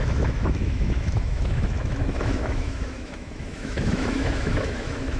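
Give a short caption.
Wind buffeting the handlebar microphone and knobby tyres rolling and skidding over dirt and rocks as a mountain bike descends a trail at speed, with a steady clatter of the bike over roots and rocks.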